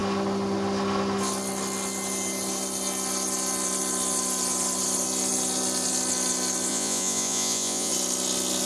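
Multi-function woodworking table saw machine running with a steady motor hum. About a second in, its blade starts cutting into a thick timber door-frame beam as the beam is fed across, adding a steady high cutting noise over the hum.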